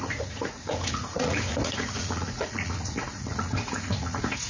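Plastic lunchbox and food containers being handled: the lid pressed shut and containers set down, giving several light plastic clicks and knocks over a faint steady hum.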